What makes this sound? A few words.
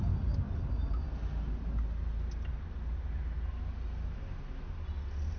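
vehicle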